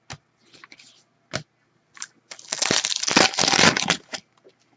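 A foil hockey card pack being torn open by hand, its wrapper crinkling. A few light clicks come first, then about two seconds of crackling tearing in the middle.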